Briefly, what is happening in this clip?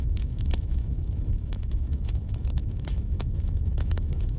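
Wood fire crackling in a fireplace: irregular sharp pops and snaps over a low steady rumble.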